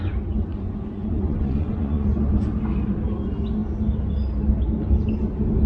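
Outdoor ambience: a steady low rumble with a constant hum, and scattered short bird chirps.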